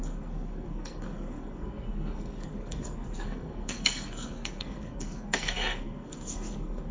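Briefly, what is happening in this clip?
Metal forks and spoons clinking and scraping against plates and a bowl during a meal, in scattered sharp clicks.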